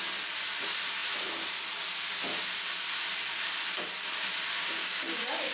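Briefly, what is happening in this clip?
Mixed vegetables sizzling in a kadai over a high gas flame, with a spatula scraping and knocking against the pan as they are stirred.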